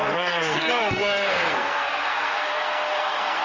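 Televised basketball game: a man's drawn-out exclaiming voice over steady arena noise, with a ball bouncing on the hardwood court.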